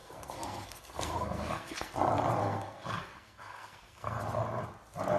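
Great Dane puppy growling during a game of tug of war: a run of rough growls, one after another with short breaks.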